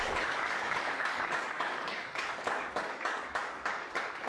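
A small audience applauding by hand, dense at first and thinning to scattered separate claps near the end.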